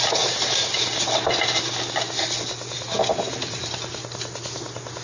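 A hand rummaging inside a small pail: scattered light rustles and clicks, loudest in the first second and a half and again about three seconds in.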